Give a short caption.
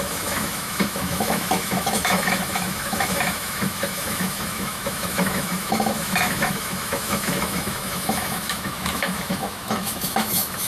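Wooden spinning wheel at work as yarn is coil-spun over a wire core.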